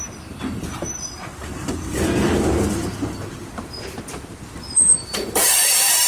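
Covered hopper freight car rolling past on the rails, with a low rumble and scattered clicks from the wheels over the track. From about five and a half seconds in, a steady, louder high screech sets in: steel wheels squealing against the rail.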